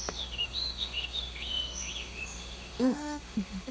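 Birds chirping in a forest ambience track: a string of short, high chirps and whistles over the first three seconds, then a brief vocal sound from a character about three seconds in.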